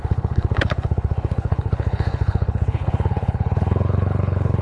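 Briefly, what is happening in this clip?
Yamaha Y15ZR's single-cylinder four-stroke engine, freshly rebuilt with only the cylinder block changed, running under way in an even beat.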